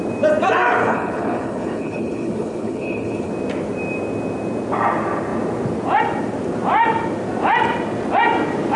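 Short, rhythmic shouts of encouragement repeating about once every three-quarters of a second, starting about five and a half seconds in as a team pursuit squad of track cyclists pulls away from the start. Before them there is only a faint steady high tone.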